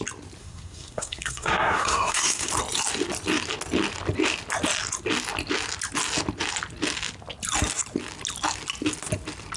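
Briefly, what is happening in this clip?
Close-miked eating.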